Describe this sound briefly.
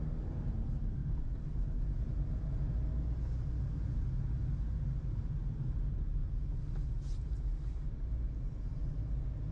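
Car driving on wet city streets, heard from inside the cabin: a steady low engine and road rumble whose pitch rises and falls gently with speed, with a few sharp clicks.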